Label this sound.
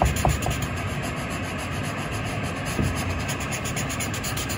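tortillon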